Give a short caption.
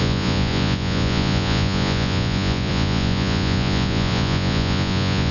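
Steady wind noise from the airstream rushing over a wing-mounted camera's microphone on a glider in flight, a low, even rumble.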